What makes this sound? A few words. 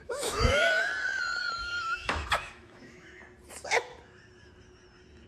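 human voice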